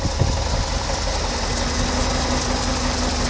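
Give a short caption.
International 345 gas V8 engine of a 1966 International 1700 grain truck idling steadily, with a low rumble and an even pulsing.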